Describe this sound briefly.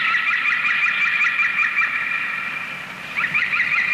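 Birds calling in a rapid, chattering stream, in three long stretches with short breaks between them.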